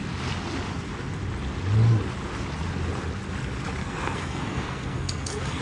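Wind blowing across the microphone: a steady rush heaviest in the low end, with one louder low buffet about one and a half seconds in.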